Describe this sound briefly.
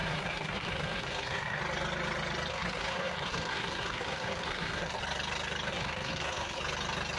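Yanmar 1145 tractor's diesel engine running steadily while the tractor pulls a five-shank subsoiler through the soil.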